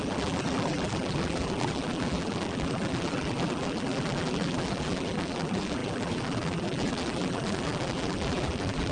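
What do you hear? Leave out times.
A steady, dull, low rushing noise.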